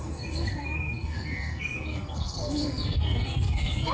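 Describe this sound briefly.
Songbirds chirping and calling faintly, many short whistled notes overlapping, over a light outdoor background.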